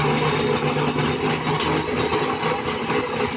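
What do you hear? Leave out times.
Electric mixer grinder with a stainless-steel jar, held down by hand, running at full speed to grind a wet paste.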